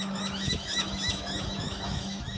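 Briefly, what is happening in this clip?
Motorised telescopic sliding gate opening, with a steady low motor hum and low rumbling as the leaves roll along the track.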